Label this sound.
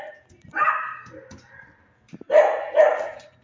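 dog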